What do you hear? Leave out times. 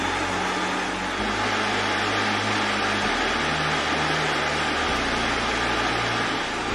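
Jet engine noise from a Boeing 777's GE90 turbofans as the airliner taxies: a steady, even roar with no rise or fall.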